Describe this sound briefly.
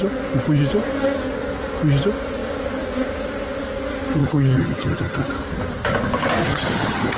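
Korean native honeybees (Apis cerana) from a swarm buzzing as they fly close past, in short overlapping buzzes that come and go, some dropping in pitch as they pass.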